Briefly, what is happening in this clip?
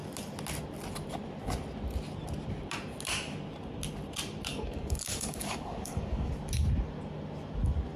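Plastic shrink-wrap film being cut and pulled loose around a small boxed product: irregular snips, clicks and crinkles, with a few dull bumps of hands handling the box.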